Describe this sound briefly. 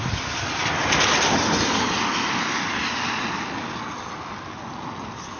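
A car passing on a wet road, its tyres hissing through the water.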